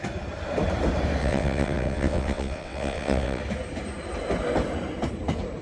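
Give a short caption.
Greater Anglia Class 755 train passing close by over a level crossing, its wheels clacking over the rail joints.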